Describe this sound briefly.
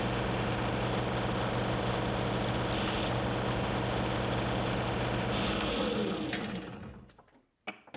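Drill press running steadily as small holes are drilled in metal.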